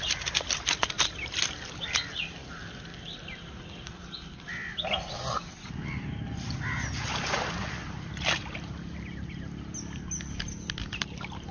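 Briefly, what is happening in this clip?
Shallow water sloshing around wading legs while a cast net is handled, with scattered sharp clicks and a few short bird chirps.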